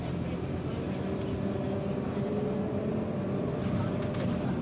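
Engine hum and road noise inside a moving road vehicle, the engine's pitch drifting slowly as it drives, with a few light clicks or rattles about four seconds in.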